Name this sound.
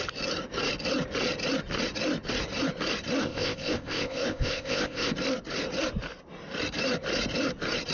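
hand saw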